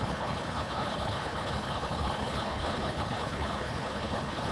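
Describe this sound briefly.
Helicopter in level flight heard from inside its cabin: the turbine engine and rotors make a steady, loud drone with a low, even hum.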